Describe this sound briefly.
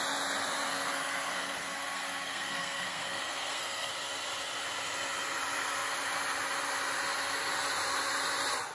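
Hair dryer blowing steadily on freshly painted stones to dry the paint.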